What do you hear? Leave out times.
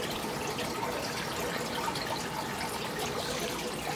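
Aquarium water trickling and bubbling steadily, from the tank's filter and streams of air bubbles.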